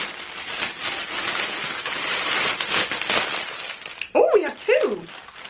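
Plastic mailing bag crinkling and rustling as it is opened and handled, for about four seconds, followed by a brief vocal sound near the end.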